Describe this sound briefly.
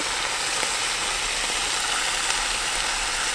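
Pork neck meat frying with a steady, even sizzle.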